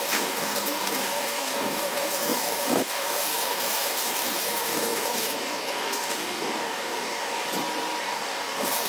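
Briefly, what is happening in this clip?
Steel boring bar being handled and slid into the bores of a CAT 637 hitch.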